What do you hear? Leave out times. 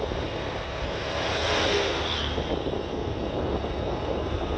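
Motorbike running steadily under way.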